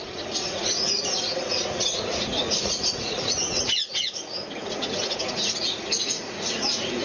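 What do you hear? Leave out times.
A flock of caged budgerigars and ring-necked parakeets chattering, many high chirps and warbles overlapping without pause.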